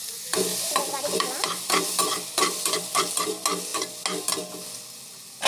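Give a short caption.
Tomato pieces sizzling in hot oil in a pan, with a spatula scraping and clicking against the pan as they are stirred.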